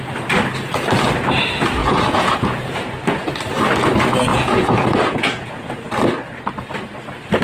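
Large kitchen knife cutting through grilled pork on a wooden cutting board, with irregular sharp knocks as the blade strikes the board; the loudest knock comes about five and a half seconds in.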